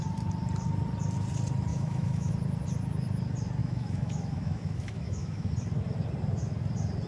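Insects chirping in an even rhythm, about three short chirps every two seconds, with a thin steady high buzz joining about two and a half seconds in. A steady low rumble runs underneath and is the loudest part.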